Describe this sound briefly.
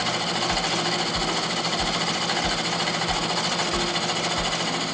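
Milling machine running.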